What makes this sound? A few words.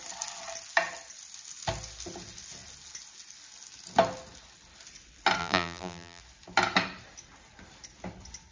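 frying pan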